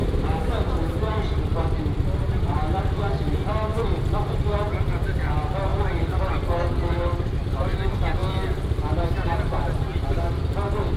Fuxing Rd., Huwei Township - waiting for Baishatun Matsu
Firecrackers and fireworks, Many people gathered at the intersection, Baishatun Matsu Pilgrimage Procession